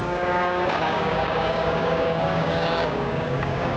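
Race car engines running on the circuit: several steady engine tones over a low rumble, with the pitch changing about a second in and again near three seconds.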